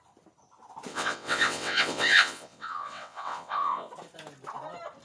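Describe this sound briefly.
Rhode Island Red hybrid chickens being caught off a perch.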